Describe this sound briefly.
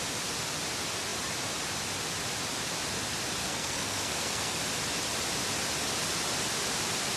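Steady machinery noise of a green coffee processing and sorting plant: an even hiss with a faint hum underneath, running without a break.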